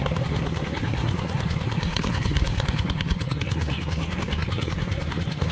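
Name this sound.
tractor engine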